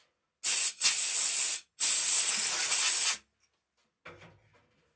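A spray hissing in three close bursts, the last and longest about a second and a half, then a few faint clicks near the end.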